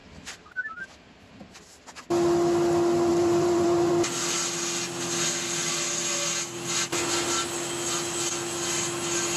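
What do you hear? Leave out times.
Table saw and cordless drill running together as the drill spins a laminated wood blank against the saw blade, cutting it down into a round dowel, with dust extraction drawing off the chips.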